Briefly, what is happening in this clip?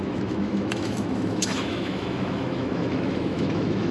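Wind rushing over the microphone with a steady low hum underneath, and a few sharp clicks.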